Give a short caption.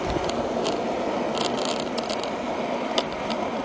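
Skateboard rolling on street asphalt: a steady rumble from the wheels, with scattered clicks and rattles throughout.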